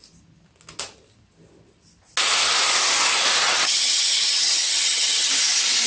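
A faint click about half a second in. Then the Webeauty 5-in-1 hair styler's high-speed blower switches on suddenly with a loud rush of air, and about a second and a half later drops to a quieter steady whoosh.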